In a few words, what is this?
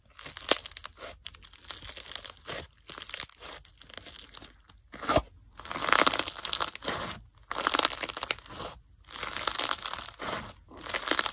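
slime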